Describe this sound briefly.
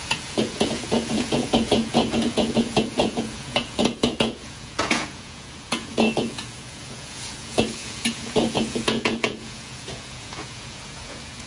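Stir-fry of pork and vegetables sizzling steadily in a large iron wok over a gas burner.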